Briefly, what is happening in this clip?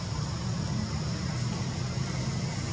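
Steady low rumble with an even hiss over it, unchanging throughout, with no distinct events.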